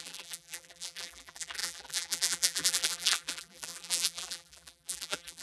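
Foil wrapper of a trading card pack crinkling and tearing as it is torn open by hand: a dense, irregular run of crackles that thins out near the end.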